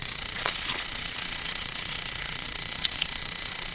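Steady low hum with a few faint clicks and rustles of sticker-book sheets being handled, about two-thirds of a second in and again about three seconds in.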